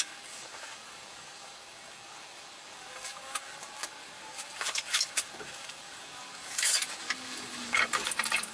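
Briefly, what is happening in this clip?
Workshop handling sounds during a dowel-and-glue assembly of 2x4 bench legs.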